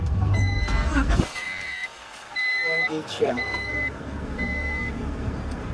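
Honda Prelude's dashboard warning chime beeping five times, evenly, about once a second, each beep about half a second long and all at the same pitch.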